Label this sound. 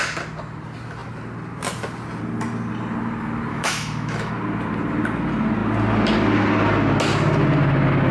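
plastic clips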